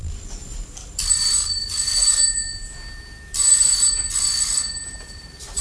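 Telephone bell ringing in double rings: two pairs of rings, with a third ring beginning near the end, an incoming call.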